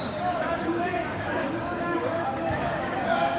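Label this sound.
whistle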